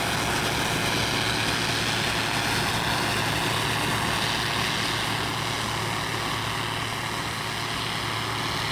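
Massey Ferguson 760 combine harvester at work, its Perkins six-cylinder diesel engine and threshing machinery running steadily with a low drone, easing slightly as it pulls away.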